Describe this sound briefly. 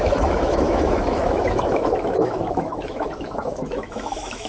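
Water rushing and splashing in a steady, irregular wash.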